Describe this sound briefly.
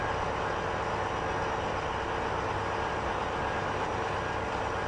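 Caterpillar 395 hydraulic excavator's C18 diesel engine running steadily, with a steady whine over it.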